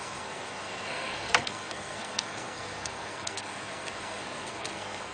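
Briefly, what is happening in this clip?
Light clicks and taps of two wooden pencils being handled and pressed together by hand.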